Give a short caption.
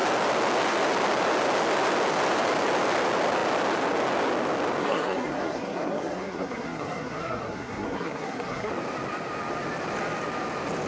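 A stock Subaru WRX's turbocharged flat-four engine and the wind rush at track speed, heard through a camera on the bonnet as a dense, steady roar.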